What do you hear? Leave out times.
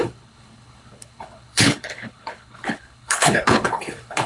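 Irregular sharp plastic clicks and knocks from a Vikeri trail camera's hard plastic case and battery tray as the tray is worked loose from its compartment.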